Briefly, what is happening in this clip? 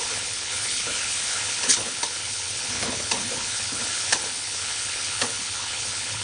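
Eggplant and minced pork stir-frying in a wok: a steady sizzle, with the metal spatula scraping and clacking against the pan in short scattered clicks.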